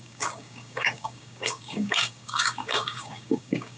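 Close-miked mouth chewing a bite of sandwich: irregular smacks and clicks of lips and jaw with short quiet gaps between them, the loudest about two seconds in.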